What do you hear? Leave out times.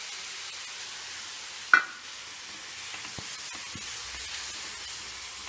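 Grated coconut and melted jaggery sizzling in a pan as they are stirred, with the spatula now and then knocking sharply against the pan, several times in quick clusters.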